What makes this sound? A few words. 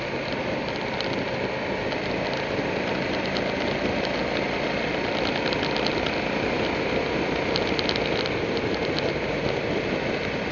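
motorcycle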